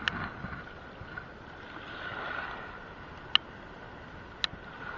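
Choppy water lapping and splashing against a small boat's hull, with wind, and three short sharp clicks.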